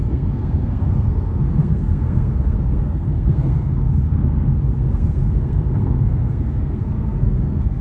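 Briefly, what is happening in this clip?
Steady low rumble of road and tyre noise inside the cabin of an Ora Good Cat electric car cruising on a highway, with no engine note.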